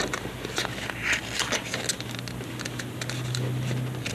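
Origami paper being opened out and pressed into a fold by hand: soft, scattered crinkles and crisp paper clicks, the loudest about one and a half seconds in.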